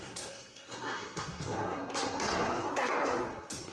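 Bonzini table football in play: irregular sharp knocks and clacks of the ball struck by the figures and hitting the table walls and rods, about eight in four seconds, echoing in a large tiled hall.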